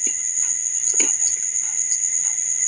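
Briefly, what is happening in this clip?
Steady high-pitched trill of crickets, with a few faint soft taps as pieces of onion are dropped onto the pizza.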